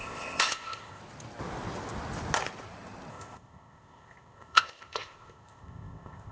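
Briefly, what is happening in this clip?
A softball bat meeting pitched balls on bunts.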